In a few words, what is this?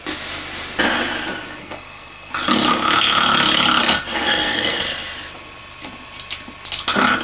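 snoring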